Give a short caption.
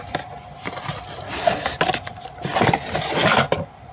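Cardboard boxes and plastic-wrapped packs being handled on bubble wrap: scattered taps, knocks and scrapes.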